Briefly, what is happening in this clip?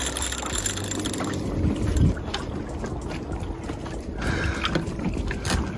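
Water splashing and knocking as a carp is drawn into a landing net beside an inflatable boat, with a few heavy thumps and wind gusting over the microphone.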